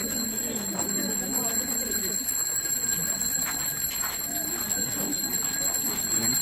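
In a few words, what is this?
crowd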